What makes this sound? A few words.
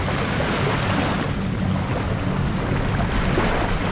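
airplane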